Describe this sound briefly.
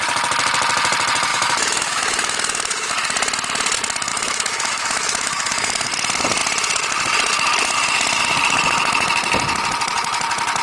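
Tecumseh 4 hp snowblower engine on a home-built minibike, running just after a pull-start with a rapid, even firing beat.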